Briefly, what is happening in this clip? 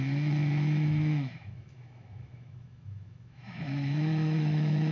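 A woman snoring.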